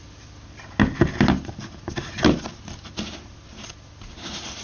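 Handling noise from a metal camera lens, a Leitz Noctilux 50mm f/1.2: a quick cluster of light knocks and clicks about half a second in, then a single sharper knock a second later. Near the end comes a soft brushing as the lens is set down into its upturned lens hood on the desk.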